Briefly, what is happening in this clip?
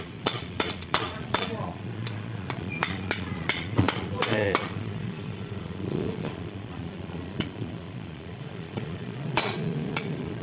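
Hammer tapping ball bearings into the aluminium final-drive (gardan) case of a Yamaha Mio M3 scooter: rapid runs of sharp metallic taps in three spells, with pauses between.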